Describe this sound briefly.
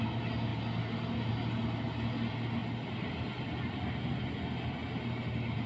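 New Holland 8070 combine harvester running steadily under load while cutting and threshing a standing crop: a continuous loud engine drone with the whirr of the header and threshing machinery.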